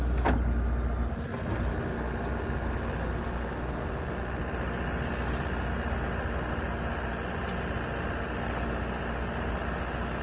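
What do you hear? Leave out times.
Skid steer loader's diesel engine running under load while its hydraulics spin a rotary screening bucket, with dirt tumbling and sifting through the mesh.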